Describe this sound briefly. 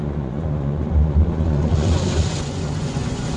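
Water jets of an automatic car wash spraying over the car, heard from inside the closed cabin as a loud, steady rushing.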